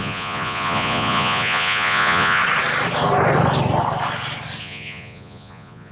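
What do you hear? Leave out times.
Outdoor ambience with faint, scattered bird chirps. Three long swells of broad noise rise and fall.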